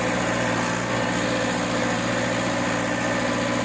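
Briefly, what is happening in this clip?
Farm tractor engine running steadily while harrowing, heard close up from the driver's seat next to the exhaust stack.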